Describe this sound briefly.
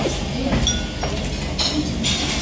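Dining-room background with a steady low hum, and a few light clinks of cutlery and crockery.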